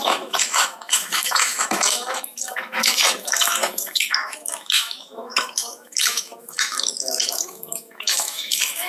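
Close-miked chewing and wet mouth sounds from eating rice with aloo keema: an irregular run of smacks and clicks.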